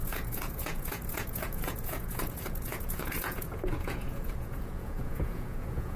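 A tarot deck being shuffled by hand: quick, even card clicks at about four a second, stopping about three and a half seconds in, with a few faint taps after.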